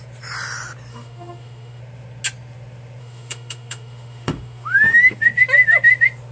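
Cockatoo whistling: a rising whistle about four and a half seconds in, then a quick run of short chirping whistles and two arching calls. Before it come a few sharp clicks and a thump, over a steady low hum.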